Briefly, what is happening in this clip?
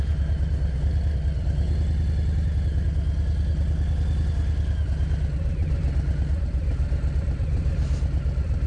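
Harley-Davidson Softail Low Rider's Milwaukee-Eight V-twin engine running loud and steady at idle, with an even pulsing beat and no revving.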